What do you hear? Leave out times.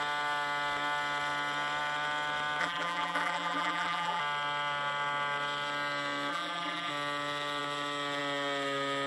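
Reciprocating needle foam cutter running through a 0.035" copper welding-tip guide while cutting foam board, giving a loud steady buzz.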